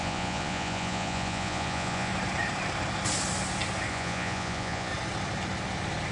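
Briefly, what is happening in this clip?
Diesel fire trucks idling with a steady low rumble and a constant hum.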